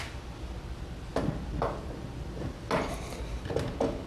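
Starter motor being fitted onto the tractor's housing: four metal knocks and clunks as it is set in place, the loudest about three seconds in.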